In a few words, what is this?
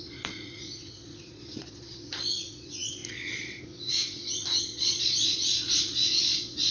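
bird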